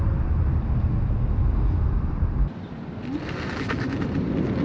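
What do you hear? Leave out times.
Wind rushing over the microphone and road noise while riding a Kaabo Wolf King GT electric scooter at speed.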